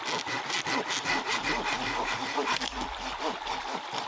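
Hand saw cutting through a log with quick, rhythmic back-and-forth strokes, the teeth rasping in the wood.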